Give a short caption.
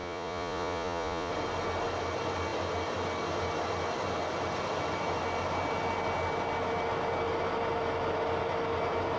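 Harrison 140 lathe running under power feed while a carbide tool takes a light finish cut along a metal bar turned between centres, with a steady whine.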